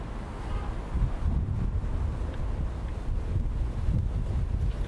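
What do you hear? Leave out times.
Wind buffeting the microphone.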